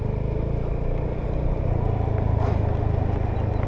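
Honda Beat scooter's single-cylinder engine running steadily at cruising speed, with wind and road noise on the microphone.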